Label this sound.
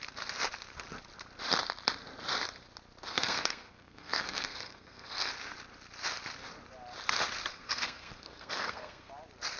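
footsteps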